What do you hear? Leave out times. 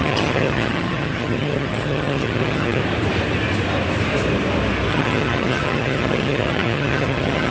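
Steady city street noise of traffic, with indistinct voices of people nearby.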